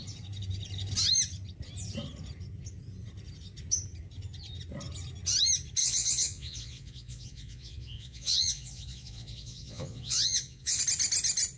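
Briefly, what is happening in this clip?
Caged male sunbird singing.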